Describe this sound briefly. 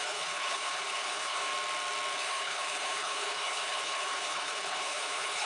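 Bernina Record 930 sewing machine's motor running at a steady speed to wind a bobbin, with a constant high whine. The sewing mechanism is disconnected during winding.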